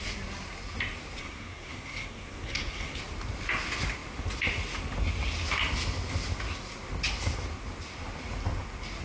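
Footsteps on a floor of loose flat stones, the stones clinking and clacking against each other at irregular moments, with a few sharper clacks in the middle.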